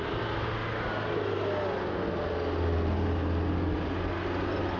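Mahindra Thar's diesel engine running as it drives over sand, a steady low drone that grows louder for about a second around the middle.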